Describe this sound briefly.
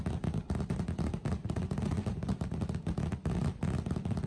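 Loud, dense barrage of firework explosions: rapid, overlapping bangs that run together into a continuous deep rumble.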